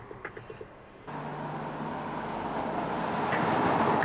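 Mercedes-Benz CLS 350d diesel, fitted with an active sound generator that plays an artificial V8-style engine sound, driving past: the sound cuts in suddenly about a second in, grows louder to a peak near the end as the car passes, then begins to fade.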